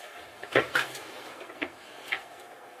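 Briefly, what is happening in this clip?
Plywood kitchen drawer cabinet being handled and worked into place: irregular wooden knocks and bumps.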